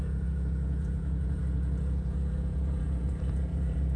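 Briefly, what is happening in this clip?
Xiaomi Mijia VDW0401M dishwasher giving a loud, steady low hum from its base, the strange sound the owner reports alongside a leak from the bottom.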